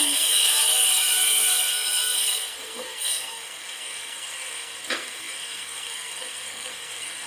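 Diced carrot rustling in a plastic basin as a hand stirs through it for the first few seconds, then a single knife knock on a wooden cutting board while a carrot is cut.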